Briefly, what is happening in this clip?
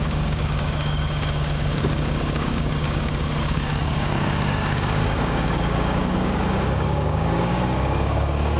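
Piper Turbo Arrow's turbocharged six-cylinder engine and propeller, heard from inside the cabin.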